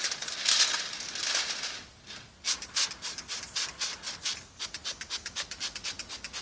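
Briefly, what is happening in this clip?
Rapid back-and-forth rubbing strokes against car window glass during window-tint film fitting.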